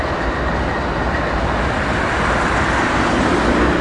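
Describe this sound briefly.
GE diesel-electric freight locomotives standing on a steel girder railroad overpass, their engines running steadily at idle. The level swells and drops a few times.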